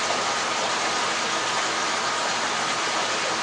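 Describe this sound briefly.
Steady rush of running and splashing water from aquarium tank filtration.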